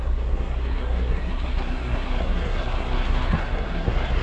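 Fire engine idling: a steady low engine rumble, with two light knocks near the end.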